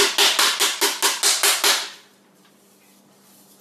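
A rapid series of sharp knocks, about five a second, as an upturned electric coffee grinder is tapped over a French press to shake the freshly ground coffee out; the knocking stops about two seconds in.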